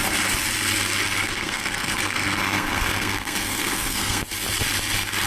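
Stick-welding arc from a Spark 400 MMA DC inverter welder burning a No. 12 electrode: a steady, dense crackle and sizzle that cuts off abruptly at the very end as the arc is broken.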